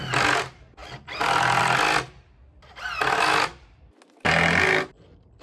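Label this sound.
cordless drill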